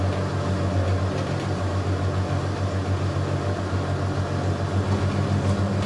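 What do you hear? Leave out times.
Candy Superautomatic 98 washing machine's motor humming steadily as it turns the drum of wet, sudsy towels in the wash.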